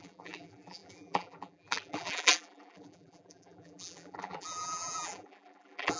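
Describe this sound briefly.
Small clicks and taps of a Samsung Galaxy phone's screen and frame being pressed and fitted together by hand.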